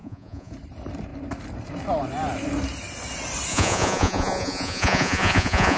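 Mountain bike tyres crunching on a dry dirt trail, growing louder and louder as the bike comes close, with heavy thuds about four and five seconds in.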